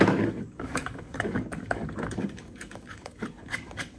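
Small, irregular metallic clicks and ticks of a hand tool backing the two screws out of an old GM starter motor, with a louder knock right at the start.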